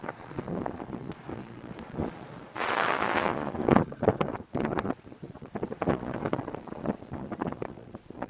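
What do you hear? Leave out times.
Wind buffeting the camera microphone in gusts.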